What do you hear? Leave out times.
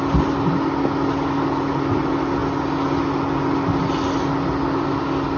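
Wooden spoon stirring milk and semolina in a steel pot, with a few light knocks against the pot. Under it runs a steady hum with a constant low tone.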